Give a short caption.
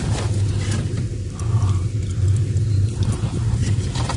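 Fingers working a black plastic wiring connector into the Ram's VSIM module: faint plastic rubbing and a few light ticks as the plug is pushed and has not yet latched. A steady low hum underlies it.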